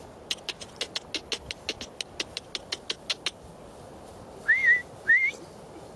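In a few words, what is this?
person whistling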